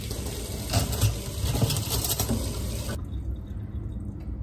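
Kitchen sink tap running water into a stainless sink, a steady hiss that is shut off abruptly about three seconds in.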